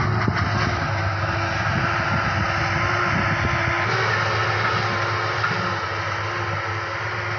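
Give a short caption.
John Deere farm tractor's diesel engine running steadily under load as it pulls a disc harrow through ploughed soil, growing a little fainter as it moves away.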